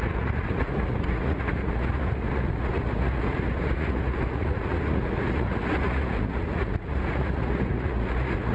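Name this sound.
wind and water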